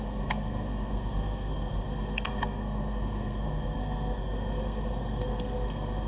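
A few sparse clicks of a computer mouse and keyboard, the loudest a quick double click about two seconds in, with a couple more near the end, over a steady low electrical hum.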